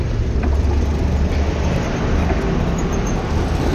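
Steady low rumble of street traffic and wind noise while riding a bicycle along a city street.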